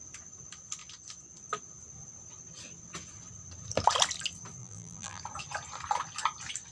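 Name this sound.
dripping water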